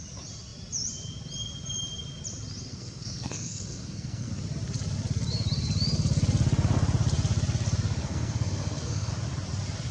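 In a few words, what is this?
vehicle engine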